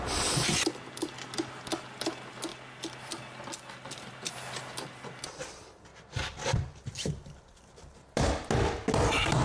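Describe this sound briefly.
Hand-pumped sausage-tube sealant gun being worked.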